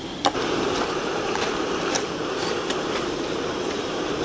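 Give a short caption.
Small canister backpacking stove burning steadily under a pot of water that is heating toward the boil.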